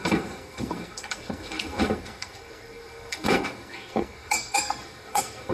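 Irregular clicks and light knocks of a Ryobi 18V brushless cordless circular saw being handled, its plastic and metal parts tapping and clicking as it is moved by hand, with the motor off. The sharpest knock comes a little past halfway.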